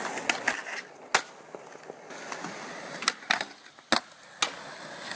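Skateboard wheels rolling on concrete, broken by several sharp clacks of the board striking the ground and a concrete ledge during tricks.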